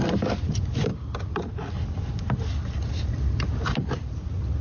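Pliers working the fuel return line clips off diesel injectors: a string of short, sharp clicks and small metallic rattles at irregular intervals.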